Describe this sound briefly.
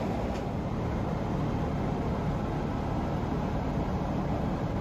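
Steady in-flight cabin noise of a Boeing 777-300ER, an even low rumble of engines and airflow that does not change.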